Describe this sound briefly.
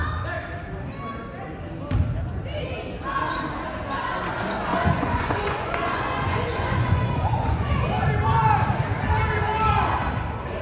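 Basketball bouncing on a hardwood gym floor during play, under a continuous mix of spectators' and players' voices calling out, echoing in a large gym.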